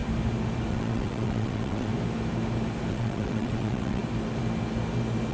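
Steady machine noise with a low hum, running at an even level without change.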